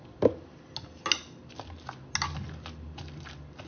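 A metal potato masher clinking and knocking against a steel saucepan as potatoes are mashed, a handful of sharp irregular clinks, some with a short metallic ring. About half a second in, a duller thud as a carton is set down on the tile counter.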